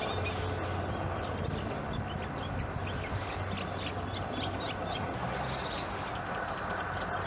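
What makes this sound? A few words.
birds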